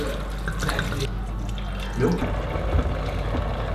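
Red wine poured from a bottle into a pot of mince and vegetables.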